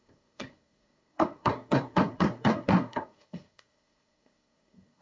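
Mallet striking the handle of a wood chisel that is cutting a groove in an oak frame. One blow, then a quick run of about eight blows at around four a second, a single blow, and a few more near the end.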